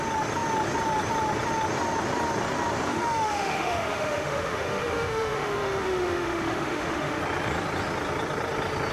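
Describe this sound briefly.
Big battery-powered RC ten-wheel truck running its simulated engine and jet-turbo sound: a steady loud drone under a turbo whine that winds down in pitch and spools back up several times.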